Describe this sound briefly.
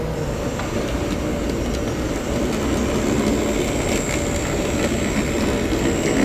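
N scale model trams running on the layout: small electric motors with a steady high whine and the rumble of wheels on the rails, with a few light clicks.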